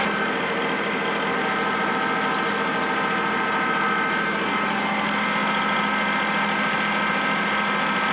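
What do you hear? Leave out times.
Compact tractor engine running steadily, heard from the operator's seat, its note stepping up and down a few times as the engine speed changes.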